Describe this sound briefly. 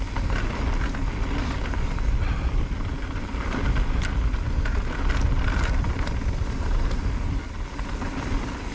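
Mountain bike riding fast down a dirt and loose-gravel trail: steady wind rush on the microphone with tyre noise over stones, and scattered rattles and knocks as the bike hits bumps.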